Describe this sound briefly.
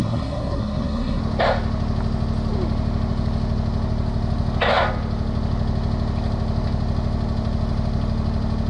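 Compact tractor engine idling steadily. A few sharp metal clanks sound over it as the steel sawmill track sections are shifted on their railroad-tie base.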